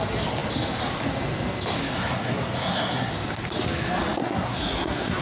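Hoofbeats of several Arabian horses trotting on a dirt arena, with a few sharper clicks about three and a half seconds in.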